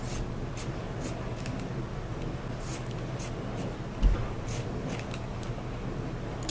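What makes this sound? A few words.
scissors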